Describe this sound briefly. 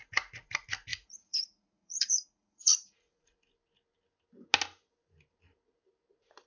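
Hand tools and the rusted metal parts of an old Zassenhaus coffee mill clicking, knocking and scraping as it is taken apart: irregular clicks and knocks.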